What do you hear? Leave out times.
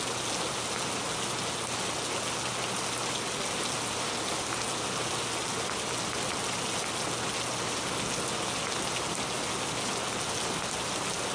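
Steady rain.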